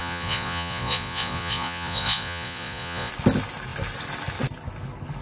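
Tomato-chilli sauce sizzling in a non-stick frying pan, just thinned with a little water, as a spoon and a wooden spatula scrape and tap against the bowl and pan while it is stirred. The sizzle drops away abruptly near the end.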